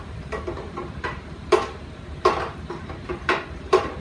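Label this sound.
spoon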